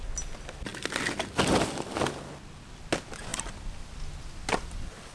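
A series of sharp cracks and snaps with a longer crunching stretch about one and a half seconds in, like something hard being broken or chopped.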